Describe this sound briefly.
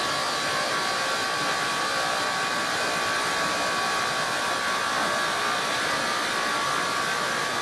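Fiber cement board production-line machinery running steadily as a board moves along the powered roller conveyor. A loud, even machine noise is heard, with a steady high whine over it.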